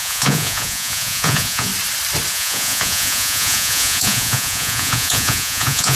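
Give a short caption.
Sweet potato stems sizzling in hot oil in a frying pan.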